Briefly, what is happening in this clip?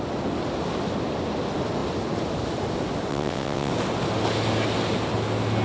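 Ocean surf.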